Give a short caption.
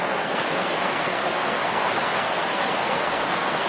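Rapids of a mountain river in spate, swollen by heavy rain, rushing over rocks.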